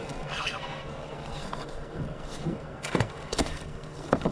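A hooked fish being landed beside a kayak: several short, sharp splashes and knocks as it is played to the side and scooped into a landing net, over a steady low hum.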